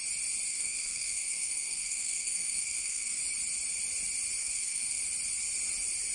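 Steady, dense chorus of rainforest insects such as cicadas and crickets: an unbroken high, hissing drone in several layered pitch bands that does not rise or fall.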